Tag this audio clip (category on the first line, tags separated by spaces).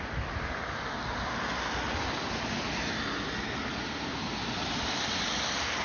Sound effects > Vehicles
car road tire